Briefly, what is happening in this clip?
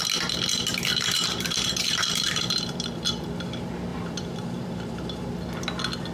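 Metal knife stirring ice water in a ceramic mug, the blade and ice clinking rapidly against the sides.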